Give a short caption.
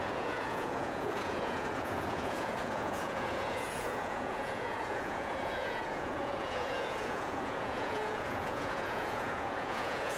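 Double-stack intermodal train's container well cars rolling past close by: a steady loud rush and rattle of steel wheels on the rails.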